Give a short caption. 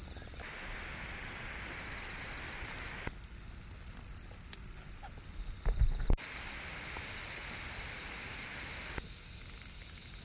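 Steady high-pitched chorus of night insects, with a few sharp knocks and clicks over it.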